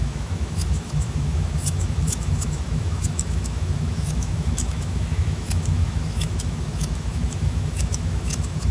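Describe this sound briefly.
Curved grooming shears snipping a poodle's leg hair.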